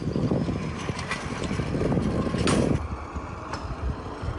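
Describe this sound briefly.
Hand-pushed railway track-measuring trolley rolling along the steel rails.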